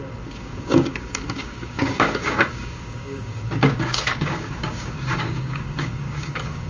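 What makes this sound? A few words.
craft supplies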